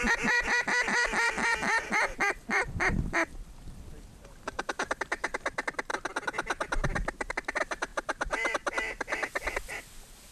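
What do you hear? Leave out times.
A mallard-style duck call blown in long runs of rapid, loud quacks, about six sequences with short pauses between them. The calling is aimed at a flock of ducks passing overhead, to draw it in.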